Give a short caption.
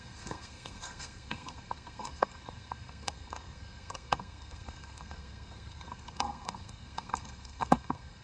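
Scattered light clicks and taps.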